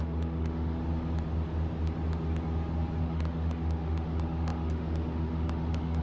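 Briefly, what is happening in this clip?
Single-engine piston light aircraft's engine and propeller droning steadily at climb power, heard from inside the cockpit.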